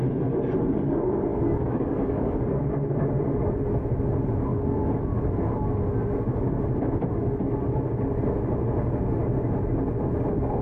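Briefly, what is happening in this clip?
Tokyu 9000 series electric train with an early Hitachi GTO-VVVF drive, running and heard from inside the car.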